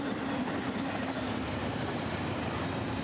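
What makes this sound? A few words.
freight train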